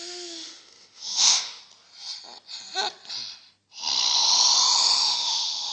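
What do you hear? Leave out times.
A person making breathy, wordless vocal noises, wheezing and snorting.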